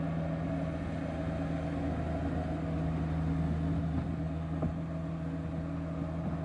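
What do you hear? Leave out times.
Kubota tracked rice combine harvester's diesel engine working as the machine crawls through mud.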